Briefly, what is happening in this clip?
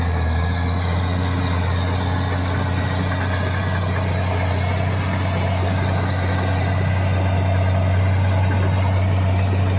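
A John Deere 750J-II crawler dozer's diesel engine runs steadily under load as the machine works dirt with its blade.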